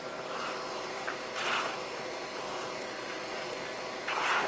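Hands squishing and kneading raw ground meat with breadcrumbs, vegetables and egg in a plastic mixing bowl, with wet squelches about one and a half seconds in and again near the end, over a steady machine hum.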